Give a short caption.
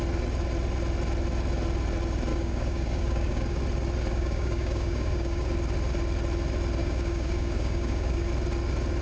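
Suzuki SV650 V-twin motorcycle engine ticking over at low revs in sixth gear while the bike rolls downhill with little throttle.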